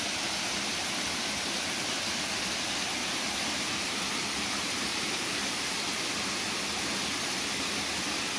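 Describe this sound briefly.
Water spilling over a stepped concrete weir into a pool: a steady, unbroken rush.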